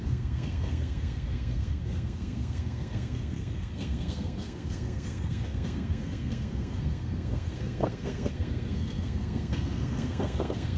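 Freight cars of a long train rolling past close by: a steady low rumble of steel wheels on rail, with scattered clicks and a few short squeals in the second half.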